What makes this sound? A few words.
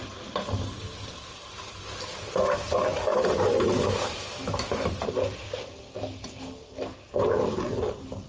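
stirring pot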